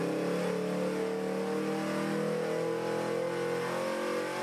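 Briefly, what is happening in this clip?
383 small-block Chevy stroker V8 with a hydraulic roller cam, run loaded on an engine dyno during an rpm sweep.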